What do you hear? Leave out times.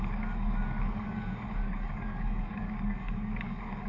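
Steady rushing and rumbling of airflow over a hang glider's keel-mounted camera in flight. Faint rapid beeping that slowly slides up and down in pitch is typical of a variometer signalling climb.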